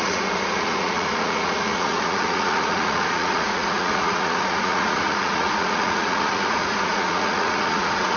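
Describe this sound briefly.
Lane No. 1 circular sawmill and its power unit running steadily: a constant mechanical hum with a few fixed tones that holds level throughout.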